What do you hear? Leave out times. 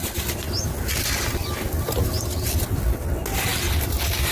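Gritty sand blocks crumbling in bare hands, with loose sand and grit pouring and trickling through the fingers: repeated dry, hissing rushes with small ticks of grit. A steady low rumble runs underneath.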